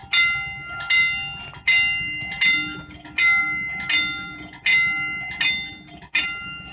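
Railroad wigwag crossing signal's bell ringing in an even, steady series of sharp strikes, a little over one a second, each ringing out and fading before the next: the signal has been activated and is warning of an approaching train.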